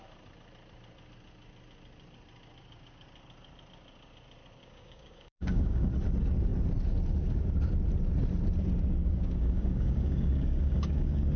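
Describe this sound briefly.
Vehicle driving on a rough unpaved logging road.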